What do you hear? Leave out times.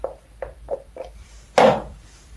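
Pine cones and thin clear plastic cups handled on a workbench: irregular clicks, taps and rustles of plastic and cone scales.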